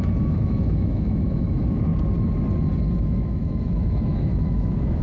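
Airbus A321 on its landing rollout, heard from inside the cabin: a loud, steady low rumble of engines and the aircraft running along the runway, with a faint whine that fades out partway through.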